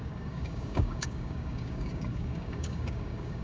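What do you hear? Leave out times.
A man chewing a mouthful of mac and cheese, with a few light clicks of a plastic fork on the paper cup, over a steady low hum inside a car.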